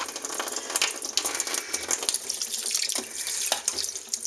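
Running water from a tap: a steady splashing hiss sprinkled with small crackles.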